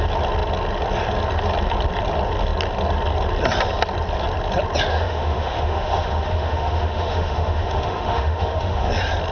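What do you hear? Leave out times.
Steady rumbling wind-and-vibration noise on a handlebar-mounted camera's microphone while a road bike climbs.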